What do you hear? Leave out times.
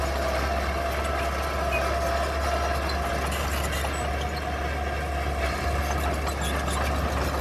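Engine of small earthmoving machinery running steadily.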